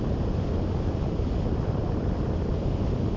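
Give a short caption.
Steady loud rush of wind buffeting a camera's microphone in flight, with no breaks or distinct events.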